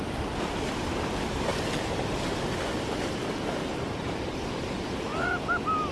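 Ocean surf: waves breaking and washing up a shallow sandy beach in a steady rush.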